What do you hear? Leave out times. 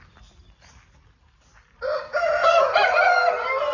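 Aseel roosters crowing.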